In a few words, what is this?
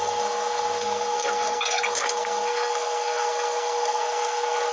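chopsticks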